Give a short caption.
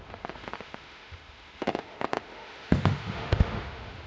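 Aerial fireworks display: shells bursting in irregular succession, sharp bangs coming singly and in quick clusters.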